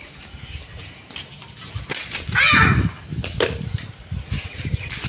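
A pecut, the plaited whip of Javanese jaranan play, being snapped: three sharp cracks a second or so apart, with a louder, noisier burst a little past halfway.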